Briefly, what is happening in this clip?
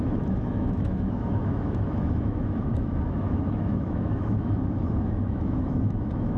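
Car driving along a rough, narrow road: a steady low engine hum and tyre and road noise, with scattered light ticks and rattles.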